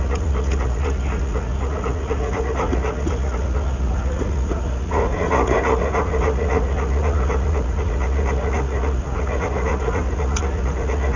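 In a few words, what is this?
dog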